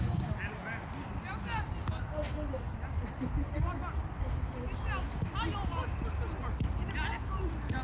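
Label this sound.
football match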